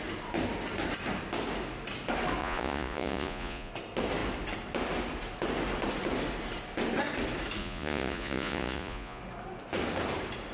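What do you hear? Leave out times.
Boxing gloves landing punches on a hanging heavy bag: a string of sharp thuds coming in quick flurries, with short gaps between combinations.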